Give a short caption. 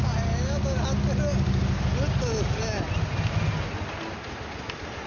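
Harley-Davidson Ultra Limited V-twin running, with what is titled as a Vance & Hines exhaust.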